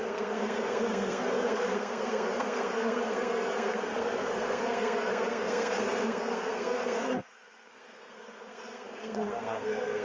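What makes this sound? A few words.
honeybees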